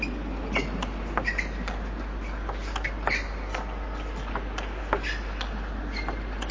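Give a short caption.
Table tennis rally: the celluloid ball clicking sharply off the bats and the table in a quick back-and-forth, over a faint hall background.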